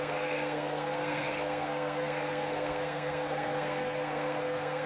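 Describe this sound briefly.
Steady electric machine hum.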